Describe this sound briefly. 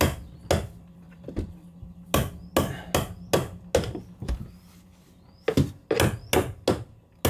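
Hammer striking a tool driven into the sealant around a boat's window pane to cut the pane free.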